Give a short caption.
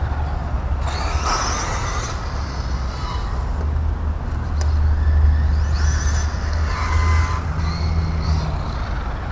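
Team Associated B5M Lite electric RC buggy with a 17.5-turn Trinity brushless motor doing laps.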